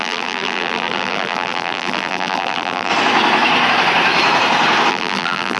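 Steady street noise with a low, engine-like hum, slowly growing louder.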